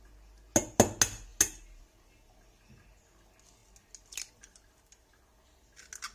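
An egg tapped four times in quick succession against the rim of a stainless steel saucepan, four sharp clicks, followed by faint crackles of the eggshell being pulled apart by hand.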